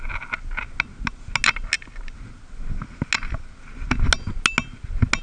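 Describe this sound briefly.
Dozens of irregular sharp clicks, knocks and scrapes from a body-worn action camera's housing being bumped and rubbed by hands, sleeves and dry brush, over a faint steady high hiss.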